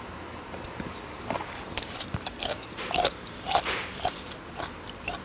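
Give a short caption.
Close-miked chewing of steamed skate.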